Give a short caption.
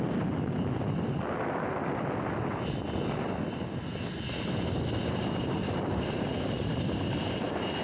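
Boeing 777-200ER's jet engines running at taxi power as the airliner taxis past: a loud, steady rush with a thin high whine.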